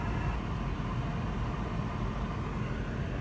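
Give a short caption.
Steady cabin noise inside a Boeing 717-200 airliner on descent: a constant low rush of jet engines and airflow, even throughout.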